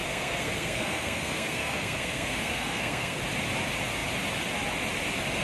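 A large waterfall plunging into a pool: a steady, even rush of falling water.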